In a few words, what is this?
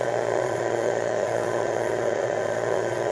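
machine hum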